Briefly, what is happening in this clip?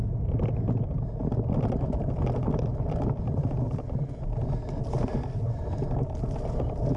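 Wind buffeting a mountain bike's action camera microphone as a steady low rumble, with the knobby tyres rolling over a dirt singletrack and the bike rattling over bumps.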